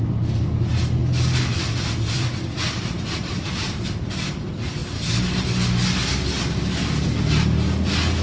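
A trampoline being jumped on, its springs and mat making short, irregular creaks and rustles with each bounce. A steady low hum runs underneath, shifting slightly in pitch about four and a half seconds in.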